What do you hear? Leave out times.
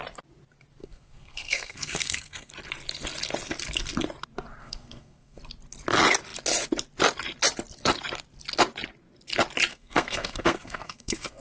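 Close-miked chewing of enoki mushrooms in red chili sauce, with many small, irregular wet crunches and mouth sounds.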